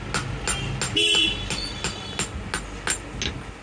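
Hammer blows on a steel punch driven into an iron die block, about three sharp metallic strikes a second, growing softer near the end. A brief steady ringing tone sounds over a strike about a second in.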